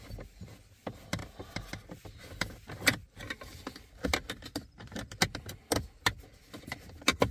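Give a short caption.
A screwdriver and hands working the screws out of a car's dashboard trim.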